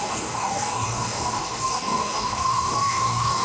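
Steady rushing of floodwater flowing down a street, with a thin steady high tone running under it.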